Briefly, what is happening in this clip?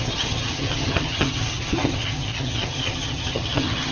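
Hand sanding of cured lacquer on a guitar neck with abrasive paper, in quick back-and-forth rubbing strokes, cutting back the finish to level orange peel.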